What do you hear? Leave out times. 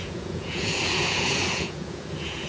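A sleeping cat snoring softly.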